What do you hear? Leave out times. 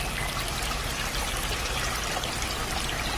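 Water trickling and running steadily, with fine splashing.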